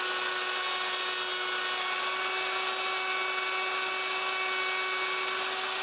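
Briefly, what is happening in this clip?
Electric plunge router running steadily with a high whine as it routs a square wooden strip.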